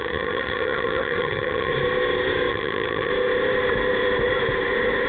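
ATV engine running at a steady pace, heard faint as a steady hum with a few held tones.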